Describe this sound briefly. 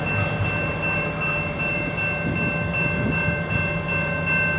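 Loaded ballast hopper cars rolling away over the rails: a steady rumble of wheels on track.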